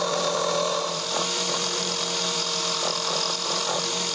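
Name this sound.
RC helicopter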